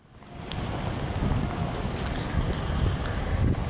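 Wind buffeting the camera microphone: a steady low rumble over street noise, fading in over the first half second, with a louder surge near the end.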